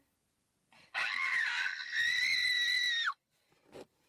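A girl's shrill, high-pitched scream, starting about a second in and lasting about two seconds: rough at first, then a held note that drops in pitch as it suddenly cuts off.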